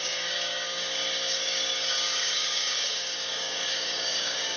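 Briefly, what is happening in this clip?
A homemade sawmill run directly off solar panels.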